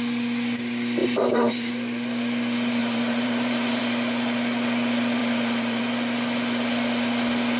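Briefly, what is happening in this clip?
Hot-air rework station's blower running steadily: a low hum with a hiss of air, while the BIOS chip is heated off a logic board.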